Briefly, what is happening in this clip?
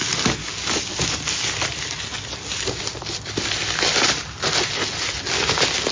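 Black plastic parcel wrap and bubble wrap being pulled open by hand: continuous crinkling with many short, sharp crackles.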